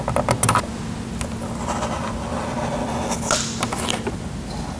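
Marker pen on a truck grille, drawing short marks against a card straight edge: a cluster of light clicks and scratches in the first second, then one sharp click about three and a half seconds in.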